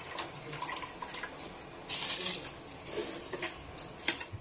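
Pot of water at a rolling boil with whole spices, bubbling steadily, with a louder rush about two seconds in and a few sharp clicks near the end.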